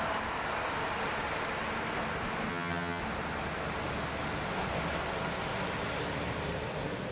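Kanto Railway KiHa 310 series diesel railcar pulling out of the station, its diesel engine running under power with steady wheel-on-rail noise as it passes and moves away.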